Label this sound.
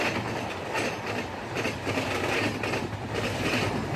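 passing train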